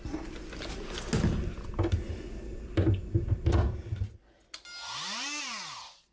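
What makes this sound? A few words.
oscillating multi-tool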